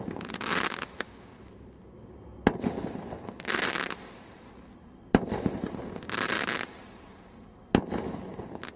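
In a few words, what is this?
firework cake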